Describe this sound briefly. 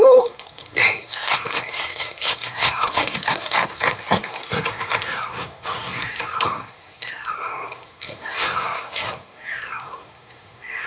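A knife sawing through a toasted sandwich on a ceramic plate: crunching toast and short squeaky tones as the blade scrapes the plate.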